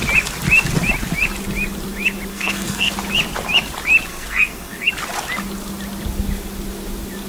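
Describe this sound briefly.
Pacific black duck ducklings peeping.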